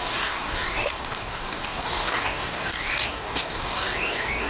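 Screwdriver loosening the terminal screw of an old Zinsco circuit breaker: a run of short squeaks, each rising in pitch, with a few sharp clicks of metal on metal.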